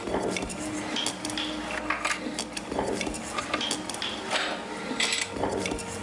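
Irregular clinking and tapping of metal, like hand tools at work in a craftsman's workshop, with a few steady held tones underneath.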